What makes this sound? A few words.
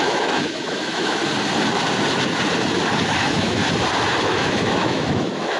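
jet airliner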